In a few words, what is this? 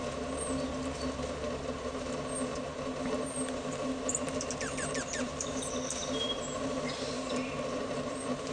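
woodpecker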